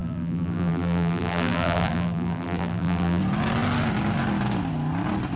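Rock buggy's engine running steadily, then revved hard under load, its pitch rising and falling over and over as it claws up a steep dirt hill. Two bursts of hissing noise, about one and three seconds in, fit the tires churning loose dirt.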